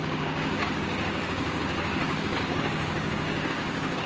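Engine-driven clay extruder (molen) for hollow bricks running steadily: a loud, even engine drone with a fast firing pulse, very noisy.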